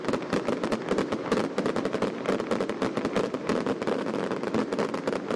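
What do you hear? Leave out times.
Professional fireworks display going off.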